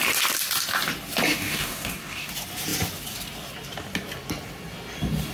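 Crinkling of a thin wrapper being handled for about two seconds, then a few light clicks and taps of plastic toy parts being picked up and fitted.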